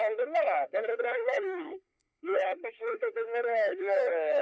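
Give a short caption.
Speech only: a person talking over a telephone line, the voice thin and narrow-band, with a few short pauses.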